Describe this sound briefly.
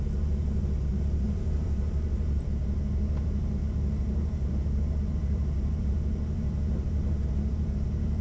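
Helicopter heard from inside the cabin: a loud, steady, deep drone of rotor and turbine engine.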